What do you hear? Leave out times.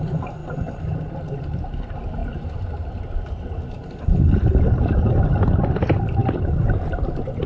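Scuba divers' exhaled bubbles bubbling and gurgling, heard underwater.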